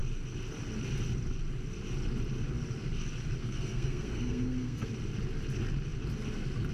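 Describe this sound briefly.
ATV engine running under way, heard from on board, its revs rising and falling, with a steady rush of noise over it.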